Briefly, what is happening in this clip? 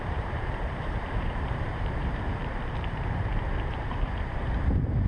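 Wind buffeting a bike-mounted action camera's microphone while cycling along a path, with a steady low rumble that swells and eases.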